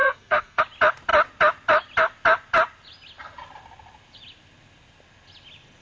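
A run of about ten loud turkey yelps, evenly spaced at roughly four a second, then faint songbird chirps.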